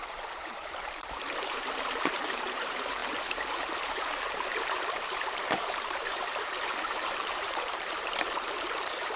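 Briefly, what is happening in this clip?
A shallow rocky stream running steadily over a low stone weir, a continuous rushing of water, with a few brief splashes from wading and moving stones in it.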